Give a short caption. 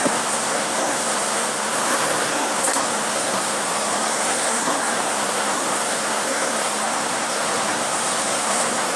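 Steady rushing of running water, with a few faint clicks as the ginger plants are handled.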